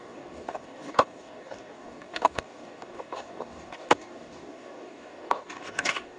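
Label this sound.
baking tin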